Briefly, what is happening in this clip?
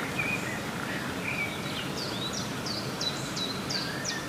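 Small birds calling and singing.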